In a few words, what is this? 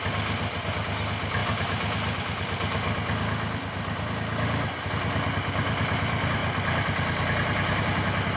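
diesel engine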